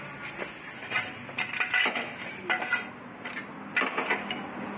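Steel jack stand being set under the car: a series of separate metallic clinks and clanks as its post and saddle are adjusted, over a faint steady hum.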